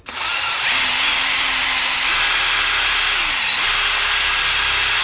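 Cordless DeWalt drill spinning a circular wire brush inside the rusty lower ball joint seat of a VW T5 Transporter's hub, scouring out corrosion. The motor whine steps up in speed about one and a half seconds in, dips briefly, rises again, and stops just before the end.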